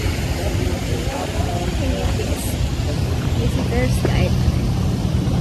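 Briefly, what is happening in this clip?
Outdoor background.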